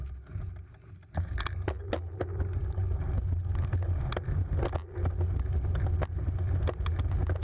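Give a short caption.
Low rumble of wind and rolling noise on a cyclocross bike's handlebar-mounted camera as the bike rides over a dirt course, with scattered clicks and rattles from the rough ground.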